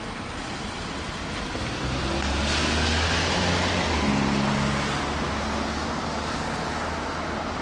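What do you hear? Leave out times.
MTR Island Line M-Train moving slowly.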